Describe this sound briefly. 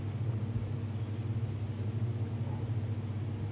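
A steady low mechanical hum, like a fan or motor running.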